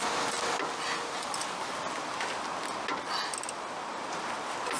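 Three sharp clicks or knocks, about a second in, about three seconds in and near the end, with a few fainter ticks between them over a steady background hiss.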